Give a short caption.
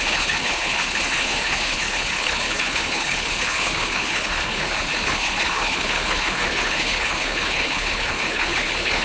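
Intercity bus diesel engine idling steadily.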